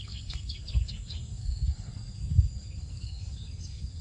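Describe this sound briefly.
Outdoor ambience: a steady high insect drone over a low rumble.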